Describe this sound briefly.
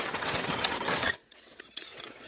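Boots crunching on packed snow with knocks as blocks of lake ice are handled onto a wooden sledge.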